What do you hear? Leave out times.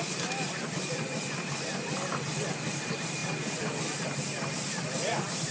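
1913 New Huber steam traction engine under steam, giving off a steady hiss of steam with a faint high steady tone and a faint regular beat.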